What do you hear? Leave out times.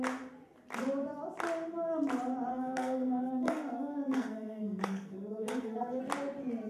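A man singing unaccompanied into a microphone, holding long notes.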